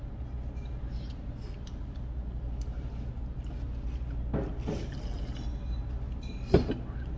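Restaurant room tone with a steady low hum, broken by a few soft handling noises, a sharp knock about six and a half seconds in and another short, loud sound near the end.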